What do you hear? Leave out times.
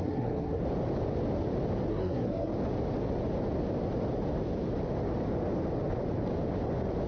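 Steady rush of wind and road noise on a motorcycle cruising at highway speed, heavy and low, with the engine buried in it.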